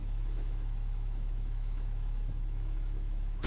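Truck engine idling steadily, heard from inside the cab, with a short knock about a third of half a second in and a louder thump just before the end.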